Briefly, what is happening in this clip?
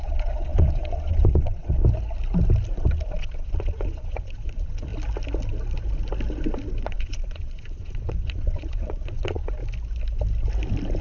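Underwater ambience picked up by a submerged camera: a steady low rumble of moving water with many small scattered clicks and crackles.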